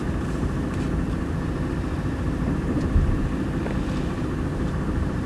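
Steady low rumble of a vehicle's engine and tyres heard from inside the cabin while driving.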